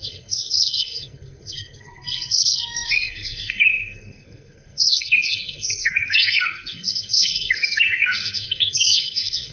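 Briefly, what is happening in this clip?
Small birds chirping and singing: many quick, short notes sweeping downward in pitch, coming in runs with brief pauses.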